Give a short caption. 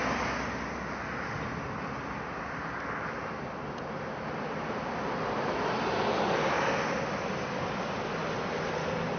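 Lorries and cars driving round a roundabout.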